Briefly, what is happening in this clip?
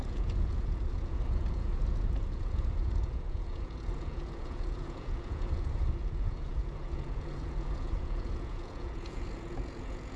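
Riding noise of an early-1990s Bianchi Alante mountain bike rolling on pavement: a steady low wind rumble over the chest-mounted camera, with tyre and road noise and a few sharp clicks.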